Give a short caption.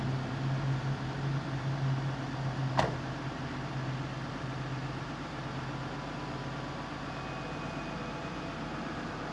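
Heavy vehicles idling with a steady low engine drone.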